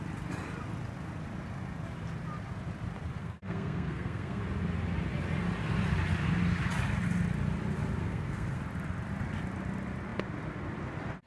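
Busy street traffic with motorbikes and cars passing, a dense steady din that swells about two-thirds of the way through. It breaks off for a moment about three seconds in.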